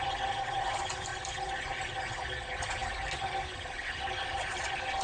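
A chef's knife slicing a tomato, with a few faint taps of the blade on the cutting board, over a steady background hiss with a faint hum.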